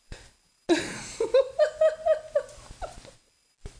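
A person laughing in a quick run of short, evenly spaced 'ha's, followed near the end by a few sharp clicks and taps.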